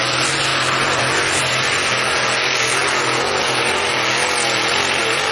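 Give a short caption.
Pulling tractor's racing engine running flat out under load as it drags the weight-transfer sled down the track, a loud, steady blare that holds at one pitch.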